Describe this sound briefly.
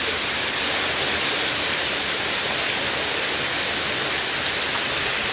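Water rushing steadily over the concrete steps of a salmon fish ladder, a constant unbroken cascade.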